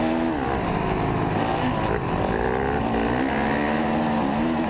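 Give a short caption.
Dirt bike engine revving up and down over and over as it rides a trail.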